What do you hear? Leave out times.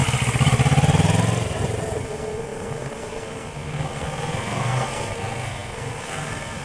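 Motorcycle engine running at low speed, its pitch rising and falling over and over as the rider opens and closes the throttle through tight turns.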